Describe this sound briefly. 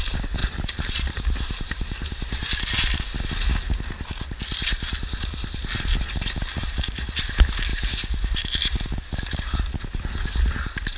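Wind buffeting the microphone of a body-worn camera on a ski slope.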